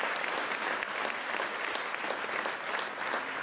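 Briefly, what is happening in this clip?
Audience clapping in a steady round of applause.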